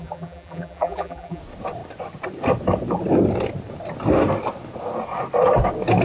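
Scattered knocks, taps and scrapes of handling aboard a small fishing boat.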